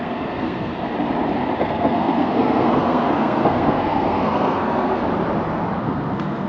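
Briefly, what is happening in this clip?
A car driving past on the street.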